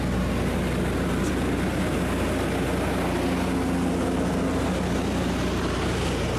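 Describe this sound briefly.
Kubota SQ3330 diesel generator set, its Kubota V3300 four-cylinder diesel running steadily at 1800 rpm under about 30 kW of load from a load bank.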